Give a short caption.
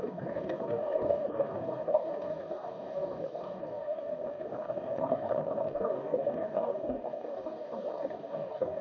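Underwater water noise.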